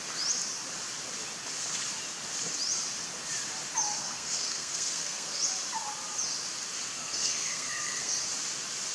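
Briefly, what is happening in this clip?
Outdoor forest ambience.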